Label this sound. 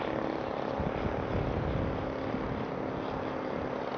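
RC jet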